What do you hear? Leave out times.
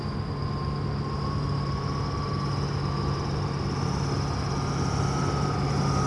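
Turbocharged diesel of a Kirovets K-700/K-701 tractor running at full load while pulling a weight sled.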